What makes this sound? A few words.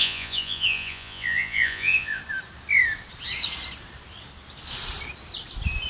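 songbird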